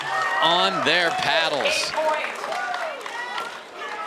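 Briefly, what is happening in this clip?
Pickleball rally.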